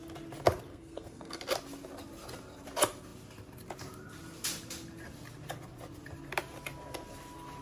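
Cardboard box being opened by hand: end flaps unfolding and popping free, giving a few sharp snaps and taps with light rustling. The loudest snaps come about half a second in and about two and a half seconds in.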